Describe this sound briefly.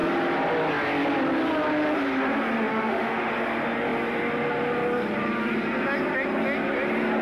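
Several stock car engines racing together, their notes rising and falling and crossing each other as the cars rev and pass.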